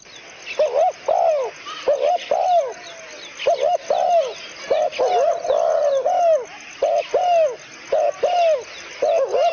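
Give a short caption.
Spotted dove cooing: short phrases of low, repeated coo notes with brief pauses between them.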